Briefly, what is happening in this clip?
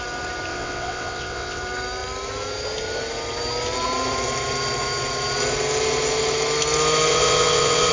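Small electric motor driving the fan of a miniature rice cleaning machine through a belt.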